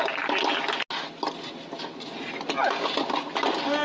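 People's voices and calls at a tennis court, cut off abruptly about a second in. A quieter stretch follows with two sharp knocks of a tennis ball being struck, and voices return near the end.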